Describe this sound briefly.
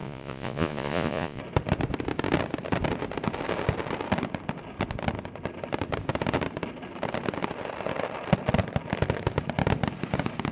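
A star mine, a Japanese rapid-fire barrage of aerial firework shells, bursting in dense, overlapping bangs with continuous crackle.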